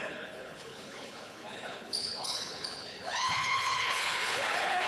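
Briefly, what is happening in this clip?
Basketball game in a school gym: many spectators shouting and cheering over one another, and a ball bouncing on the hardwood floor.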